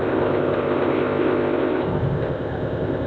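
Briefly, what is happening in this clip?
Motorcycle engine running under load at circuit speed over a steady rush of noise.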